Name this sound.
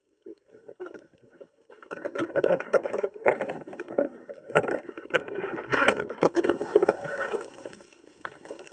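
water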